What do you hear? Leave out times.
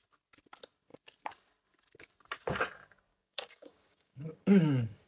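Gift packaging being handled and opened by hand: scattered light clicks and rustles.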